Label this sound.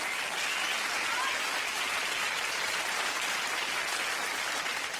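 applause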